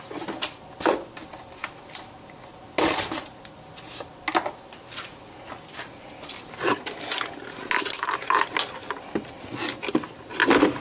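Irregular hard plastic clicks and knocks as a Turnigy 9X RC transmitter is handled and turned over on a wooden bench, with a louder knock near the end.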